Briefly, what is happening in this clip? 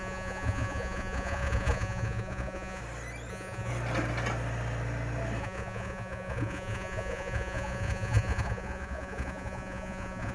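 Tata Hitachi EX70 hydraulic excavator's diesel engine running steadily while it digs.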